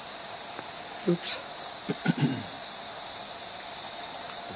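Chorus of forest insects, a steady high-pitched drone.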